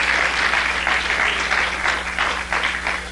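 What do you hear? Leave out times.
Congregation applauding, fairly faint.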